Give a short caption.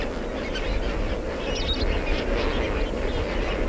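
A large flock of lesser flamingos calling all at once: a continuous dense chorus of many overlapping honking, gabbling calls, over a steady low rumble.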